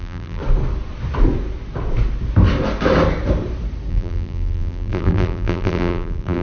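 Knocks, scrapes and rustling of things being handled close to the microphone, in two spells of a few seconds each.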